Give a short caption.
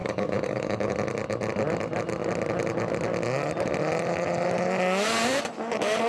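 Big-turbo Mazda RX-7 FD's engine run hard on a drag strip, its pitch repeatedly climbing and dropping as it revs and fights for traction.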